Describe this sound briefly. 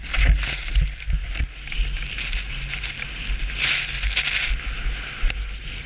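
Wind buffeting a helmet-mounted action camera, with snow spraying and scraping against the rider and sled as they are towed fast behind a snowmobile through deep snow.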